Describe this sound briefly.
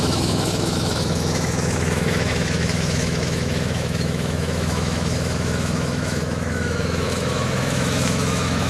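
Walk-behind petrol lawn mower running steadily as it is pushed over the lawn, mowing up fallen dry leaves and small twigs.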